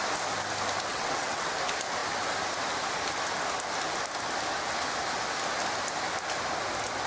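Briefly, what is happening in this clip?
Heavy rain falling steadily as a dense, even hiss.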